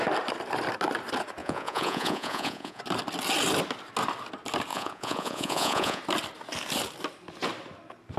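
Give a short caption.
Plastic shrink-wrap crinkling and crackling as sealed trading-card boxes are unwrapped and handled.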